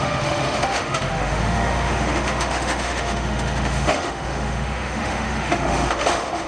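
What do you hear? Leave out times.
Automated side-loader garbage trucks' diesel engines running.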